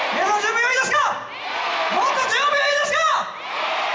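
Concert audience screaming and cheering, many high-pitched shrieks overlapping and swelling in two waves.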